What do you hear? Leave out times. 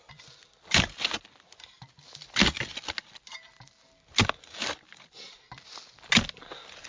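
Manual clamshell post hole digger driven into dry, sandy soil.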